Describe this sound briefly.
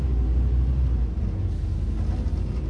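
Interior sound of a Scania N230UD double-decker bus on the move: its diesel engine runs under load over a steady heavy low rumble of road and tyre noise. The engine note rises and falls a few times as the bus speeds up and eases off.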